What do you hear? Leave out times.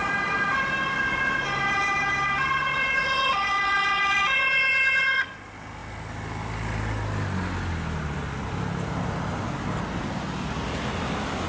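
Emergency vehicle siren. First comes a fast-changing tone.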